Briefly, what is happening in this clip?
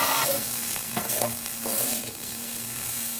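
Shredded green cabbage frying steadily in butter in a cast-iron skillet, nearly done. A spatula stirs and scrapes it across the pan in a few strokes.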